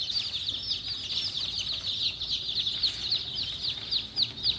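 A crowd of two-day-old Pancamurti kampung chicks peeping nonstop, many short, high, falling peeps overlapping several times a second.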